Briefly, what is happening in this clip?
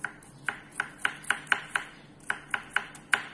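Chef's knife mincing garlic on a wooden cutting board.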